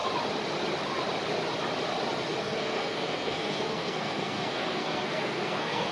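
Steady indoor background noise, an even rushing hum, with faint indistinct voices now and then.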